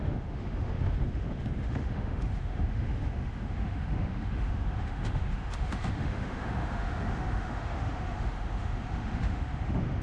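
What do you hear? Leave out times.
Wind buffeting the microphone of a camera on a moving road bicycle, with steady rolling road noise.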